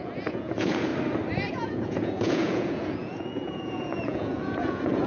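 Fireworks going off: two sharp bangs, about half a second in and again near the middle, over a steady bed of more distant bursts, with a long thin whistle in the second half.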